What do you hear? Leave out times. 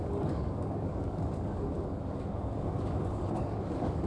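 Class 117 diesel multiple unit heard from the driver's cab: steady low rumble of its diesel engines and wheels as the train moves slowly along the platform.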